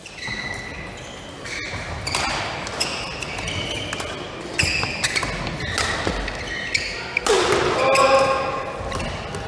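Badminton doubles rally: rackets striking the shuttlecock with sharp cracks, about six over several seconds, amid the squeak of court shoes on the floor.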